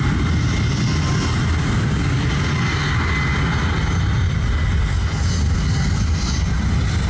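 Airbus A321neo jet engines, Pratt & Whitney PW1100G geared turbofans, at takeoff thrust during the takeoff roll: a loud, steady deep rumble with a thin high whine over it.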